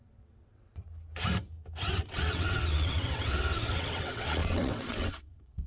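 Cordless drill boring a pilot hole through the cab's sheet-metal body panel for a bolt hole, running for about three seconds and then stopping. A couple of short knocks come just before the drilling starts.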